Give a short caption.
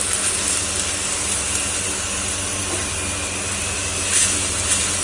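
Aloo paratha frying in ghee on a hot tawa, a steady sizzle, with a steel spoon spreading the ghee and scraping across the pan in scattered strokes.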